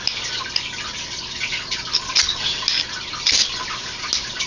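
Irregular light clicks and a few short scratchy scrapes of small tools and fire-starting gear being handled, over a steady faint hiss.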